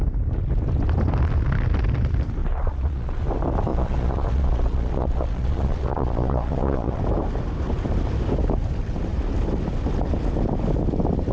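Wind buffeting the microphone in a heavy, uneven rumble, with water rushing and splashing along the hull of a small sailing catamaran under way.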